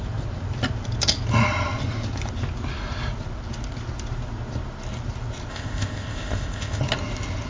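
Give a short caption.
Hand screwdriver driving a coarse-thread, self-starting screw through a metal mounting bracket into the wall, with scattered small clicks, scraping and metallic clinking from the bracket's steel band, and a short rising squeak late on, over a steady low hum.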